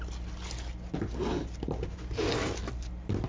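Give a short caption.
A large batch of homemade glitter slime being stretched and peeled out of a plastic tub onto a table: soft sticky tearing and crinkling.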